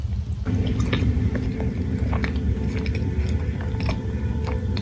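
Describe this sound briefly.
Close-up chewing of a bite of soft orange mud cake, with small wet mouth clicks scattered throughout.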